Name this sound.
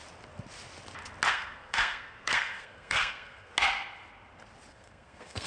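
wood chopping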